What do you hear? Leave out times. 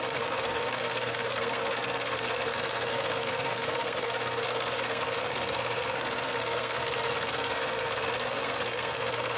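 Film projector running steadily: an even mechanical whir with a constant hum tone, and no other sound.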